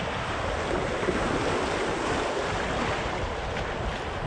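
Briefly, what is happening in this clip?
Rushing whitewater of a river rapid around a canoe, with wind buffeting the microphone as a low rumble.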